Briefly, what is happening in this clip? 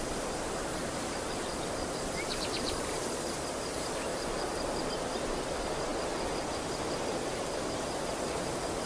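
Open-air field ambience: a steady rushing noise.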